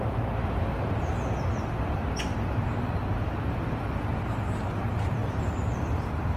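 Steady outdoor background of low rumble with a few faint high bird chirps and light clicks; no other sound stands out.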